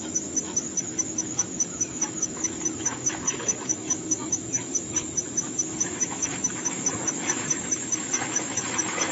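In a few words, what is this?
insect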